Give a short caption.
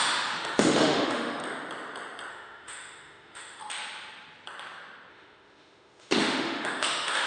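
Table tennis rallies: the ball clicking sharply off the paddles and the table in quick strings, several rallies with short pauses between points.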